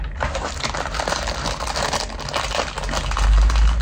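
Crinkling and rustling of a printed wrapper-covered packet being handled, a run of small crackles and clicks with one sharper click about half a second in.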